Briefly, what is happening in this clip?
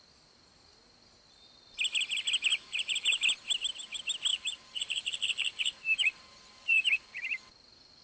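Superb bird-of-paradise male in courtship display.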